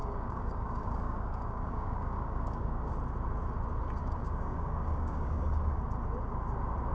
Tallinn, Baltijaam platiform electrical conduit - Tallinn, Baltijaam platiform electrical conduit (recorded w/ kessu karu)
hidden sounds, plastic scraps blowing against an electrical conduit on a platform pole at Tallinns main train station.
Tallinn, Estonia, 20 April 2011